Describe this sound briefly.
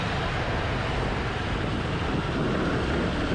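Honda SH 150 scooter's single-cylinder four-stroke engine running on the move, with steady engine and road noise. Two short, high-pitched beeps cut through.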